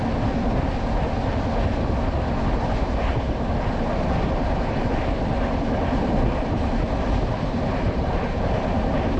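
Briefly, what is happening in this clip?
Steady rumble and rush of a moving express passenger train, heard from aboard a coach.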